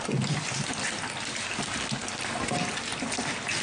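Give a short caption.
A litter of 23-day-old puppies eating their first soft food together from a round stainless steel feeding dish: a busy, irregular run of wet lapping, smacking and slurping clicks.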